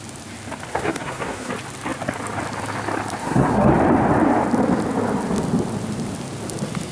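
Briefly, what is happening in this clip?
Thunderstorm: steady heavy rain with hail falling, and several long rolls of thunder.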